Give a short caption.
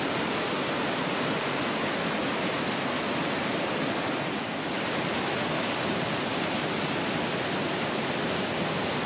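Mountain creek whitewater and a waterfall rushing steadily over boulders.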